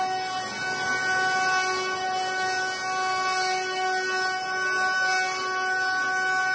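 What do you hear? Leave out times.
Multi-spindle 5-axis CNC wood router carving wooden spindles: the router spindles run with a steady high whine over the hiss of cutting wood.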